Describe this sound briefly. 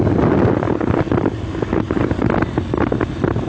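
Wind buffeting the microphone of a moving motorcycle, over the steady running of the Yamaha YB125Z's 125 cc single-cylinder engine.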